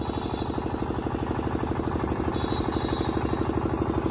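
Engine-driven generator running steadily at a constant speed, with an even, rapid chugging pulse.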